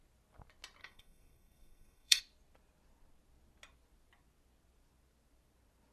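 Small sharp metallic clicks from a titanium-handled Chris Reeve Sebenza folding knife being handled and laid down on a marble surface. The loudest click comes about two seconds in, with a few fainter ticks around it.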